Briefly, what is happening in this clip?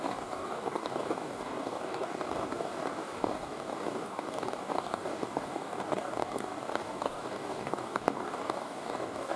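Steady rain falling, an even hiss with many fine drop ticks throughout.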